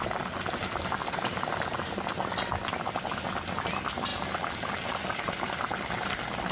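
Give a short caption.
Water boiling hard in a metal pot with cut banana pieces: a steady bubbling with many small pops.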